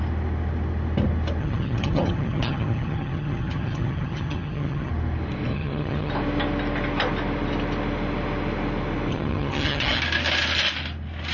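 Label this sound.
tow chain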